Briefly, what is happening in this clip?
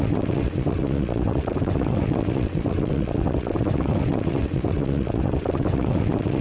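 Wind buffeting the microphone as a steady low rumble, over choppy sea water washing against rocks.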